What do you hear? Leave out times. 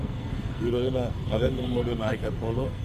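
A man speaking, over a steady low rumble of road traffic.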